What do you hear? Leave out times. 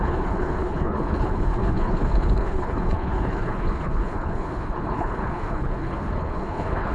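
Steady road and engine rumble heard from inside a moving car.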